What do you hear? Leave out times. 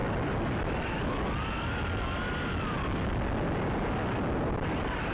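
Yizhan Tarantula X6 drone's motors and propellers, picked up by its onboard camera: a loud, rough buzz with whines that rise and fall in pitch as the motor speeds change in flight.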